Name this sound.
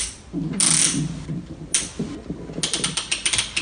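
toy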